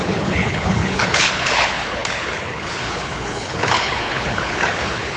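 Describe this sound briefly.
Ice hockey play in an arena: a string of sharp clacks and thuds from sticks, puck and boards.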